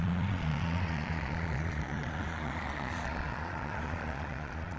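A car driving past on the street, its tyre and engine noise swelling about halfway through and then easing off, with a low steady hum that fades out in the first second or so.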